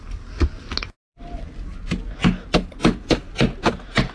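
Naan dough being slapped from palm to palm by hand to stretch it: a steady run of sharp pats, about three a second. The run starts after a few scattered knocks and a brief break in the sound.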